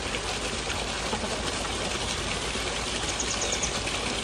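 Steady rush of running water, like a stream, with a few faint high chirps about three and a half seconds in.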